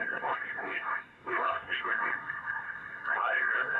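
Unclear speech through a police radio speaker, thin and muffled, in a run of short phrases.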